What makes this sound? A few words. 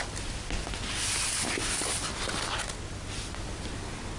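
room tone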